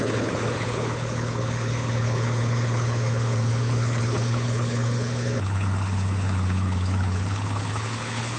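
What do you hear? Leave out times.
Heavy diesel engine of an earth-moving machine working, its pitch rising and falling as it revs up and eases off under load.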